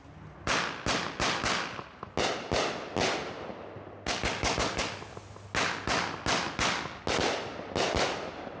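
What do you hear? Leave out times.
Hammer & Anvil Freedom Finder consumer firework going off in volleys of rapid, sharp bangs. Each volley is a quick string of several cracks that die away, and the volleys are separated by short pauses.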